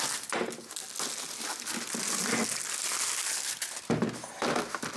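Clear plastic shrink-wrap crinkling and crackling as it is slit with a utility knife and peeled off a boxed wrench set, in irregular bursts. A couple of louder knocks come near the end.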